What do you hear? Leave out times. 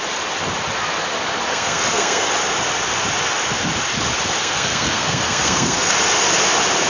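North Sea surf breaking and washing up onto a sandy beach in a steady rush.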